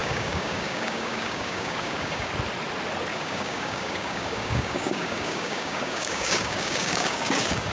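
Steady rush of a small spring-fed creek, with a few brief rustles and knocks in the last two seconds.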